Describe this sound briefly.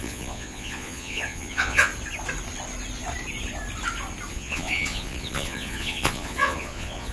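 A flock of free-range chickens clucking softly, with short scattered calls throughout.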